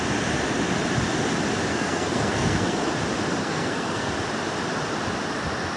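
Steady wash of surf breaking on a sand beach, with gusts of wind buffeting the microphone.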